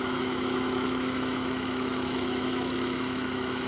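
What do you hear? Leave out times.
A small engine running steadily, a constant hum that does not change in pitch or level.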